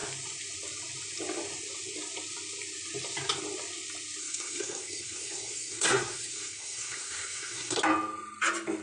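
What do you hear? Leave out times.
Metal slotted spoon and steel cookware clinking and knocking as fried shakarpare are handled and served.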